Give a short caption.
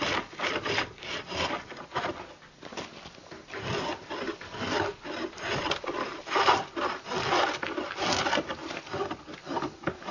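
Hatchet chopping and scraping the bark off the edge of a wooden board.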